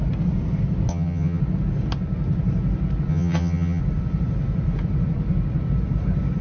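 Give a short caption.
Steady low rumble of a Shinkansen bullet train running, heard inside the passenger car.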